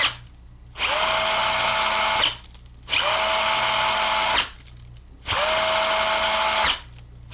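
Hurricane Spin Scrubber's battery-powered motor whirring as the brush head spins. It cuts out and starts again about every two seconds, and each start rises quickly in pitch as the motor spins up. The owner says the motor is lacking in torque.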